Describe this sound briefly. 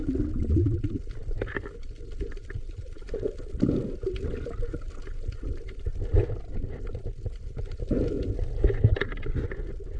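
Muffled underwater sound from a camera below the surface while spearfishing: low rumbling water noise with bubbling and gurgling, and scattered sharp clicks.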